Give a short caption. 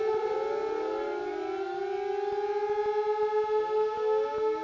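Several siren wails overlapping as an alarm.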